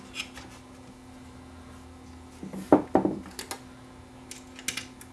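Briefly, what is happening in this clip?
Irregular clicks, knocks and rustles of hands handling a cassette deck and things on a workbench, some clicks sharp and close together like keys, over a faint steady hum.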